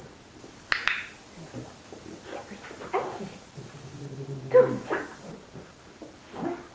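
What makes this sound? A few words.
dog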